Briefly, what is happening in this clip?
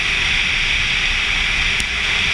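Steady wind rush over the camera on a sportbike cruising at road speed.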